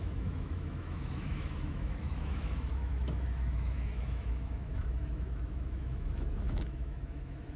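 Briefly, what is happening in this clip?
Car engine and road noise heard from inside the cabin while driving, a steady low rumble.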